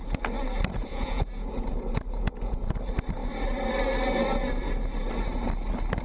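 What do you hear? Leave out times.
Mountain bike ridden fast over dirt singletrack, heard from a camera mounted by the front wheel: a steady wind rumble on the microphone, tyre noise, and constant rattling and knocking of the bike over bumps.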